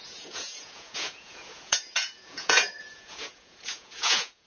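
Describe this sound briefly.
Handling noises from small metal parts and tools: irregular clinks, knocks and short scrapes.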